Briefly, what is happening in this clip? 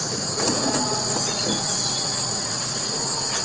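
Steady, high-pitched chorus of forest insects buzzing without a break, with a few sharp clicks scattered through it.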